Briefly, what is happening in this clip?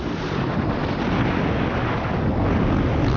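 Honda CRF450R motocross bike's single-cylinder four-stroke engine revving hard and dropping back again and again as the throttle is opened and closed, under heavy wind rush over the camera.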